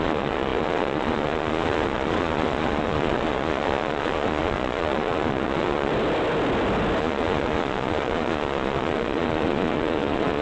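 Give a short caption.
Model airplane in flight heard through its wing-mounted camera's microphone.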